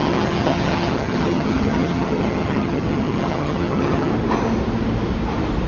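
New York City Subway R160 train running through the station: a steady rumble of wheels on rail with a low hum, and a few sharp clicks of wheels over rail joints in the last couple of seconds.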